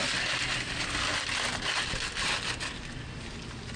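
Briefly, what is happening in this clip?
Clear plastic bag crinkling and rustling as it is handled.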